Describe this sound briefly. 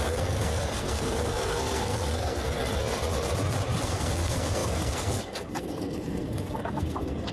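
Stihl FS 220 two-stroke brush cutter running steadily at speed.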